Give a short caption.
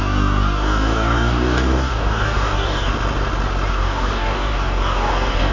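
Motorcycle engine pulling away, its note rising slightly.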